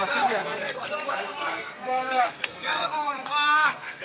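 Spectators' voices talking and calling out around the court, several people at once, with a few sharp clicks among them.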